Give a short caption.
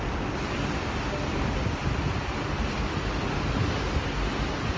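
Steady rush of water churned up by the SS Badger car ferry's propeller wash as the ship pulls away from its dock.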